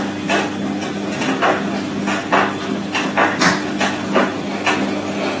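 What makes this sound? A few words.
handling noise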